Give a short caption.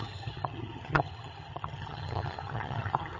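Underwater sound from a scuba diver's camera.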